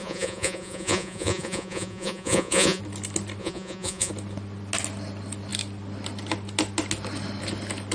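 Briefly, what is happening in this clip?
Irregular small clicks and taps of a screwdriver turning out the screws that hold the hard drive bracket in a Lenovo Ideapad 100-15IBD laptop.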